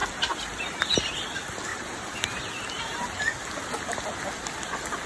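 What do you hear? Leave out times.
Heavy rain falling steadily, with scattered drops tapping on nearby surfaces, and chickens calling now and then.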